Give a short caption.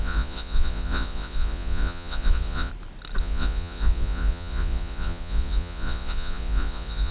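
Irregular crackling and clicking picked up by an underwater camera rig deep below the surface, over a faint steady hum.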